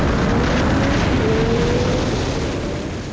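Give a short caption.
Triumph Street Triple 765 R's three-cylinder engine accelerating hard from a standstill to about 100 km/h, its pitch climbing in several rising sweeps as it pulls through the gears over a rush of wind noise.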